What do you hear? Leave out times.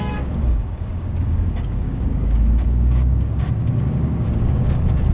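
DAF CF 450 truck's diesel engine heard from inside the cab, idling steadily.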